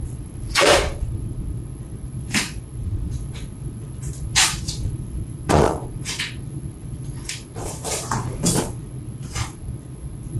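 Duct tape being pulled off the roll and torn onto cardboard, with the cardboard handled in between: a series of short, sharp rips and rustles, the loudest about half a second in and about five and a half seconds in.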